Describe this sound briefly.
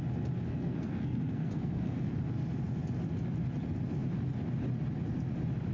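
Steady low roar of an Airbus A350-900's Rolls-Royce Trent XWB engines and rushing air, heard inside the cabin in flight shortly after takeoff.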